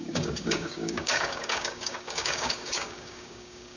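A rapid, irregular run of small clicks and clattering from hard objects being handled, lasting about three seconds.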